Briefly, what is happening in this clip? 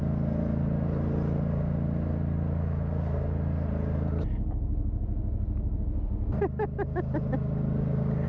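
Yamaha MT-07's 689 cc parallel-twin engine running steadily at low speed, heard close up from the rider's helmet.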